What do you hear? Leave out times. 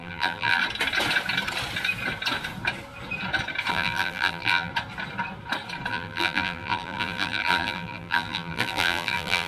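John Deere 348 square baler with a #42 pan kicker working in the field: a continuous mechanical clatter and rattle of the baler's moving parts, over the tractor's engine.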